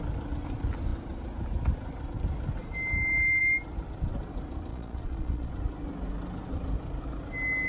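2011 Skoda Superb's rear brakes squealing as the car slows and stops: a short, high, steady squeal about three seconds in and a longer one from about seven seconds in, over a low rumble. The rear calipers are sticking and not retracting, their pistons most likely seized with rust.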